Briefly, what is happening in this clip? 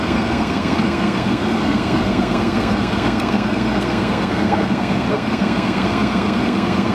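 A car's defroster fan blowing at full blast inside the cabin: a steady, loud rushing noise that does not let up, over the sound of the car driving.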